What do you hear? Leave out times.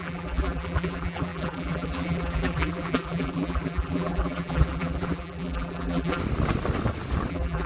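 Steam train under way, heard from the first carriage behind the tender of BR Standard Class 4MT 4-6-0 No. 75014: a steady running noise with the wheels clicking over the rails.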